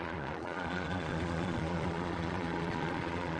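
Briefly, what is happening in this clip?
Helix steel roller coaster train running along its track, a steady rolling noise from the ride that holds at an even level throughout.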